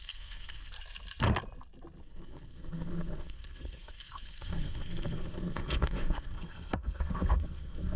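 Underwater, a speargun fires with one sharp crack about one and a half seconds in. After it come muffled water noise and a low rumble, broken by scattered clicks and knocks as the spear shaft, lodged in the rock with the speared white seabream, is handled.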